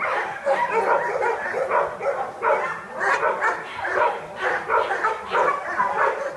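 Dogs barking faintly, many short barks in quick, irregular succession.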